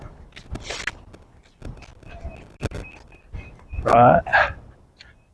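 Mostly quiet outdoor sound with a few faint clicks and short high chirps; about four seconds in, a man's distant voice says a short word or two, the loudest sound here.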